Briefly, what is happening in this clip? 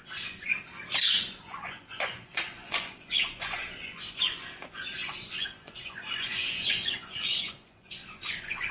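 Budgerigar chattering and warbling almost without a break, in the excited state of a budgie worked up by a treat, with a few sharp, loud chirps standing out from the chatter.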